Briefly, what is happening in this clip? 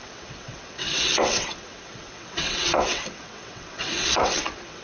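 A knife chops through potatoes onto a wooden cutting board.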